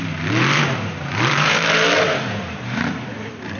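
Mega truck's engine revving hard and dropping back again and again, about four rising-and-falling surges, the biggest near the middle, each peak with a rasping rush of noise.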